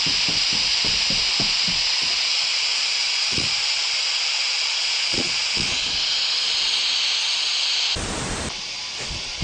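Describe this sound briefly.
Steady hiss of a recording in a quiet room, like a camera microphone's own noise turned up, with faint scattered clicks and knocks.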